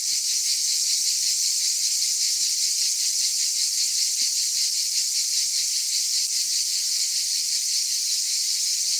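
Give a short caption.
A chorus of cicadas: a steady, high buzz with a fast pulsing texture.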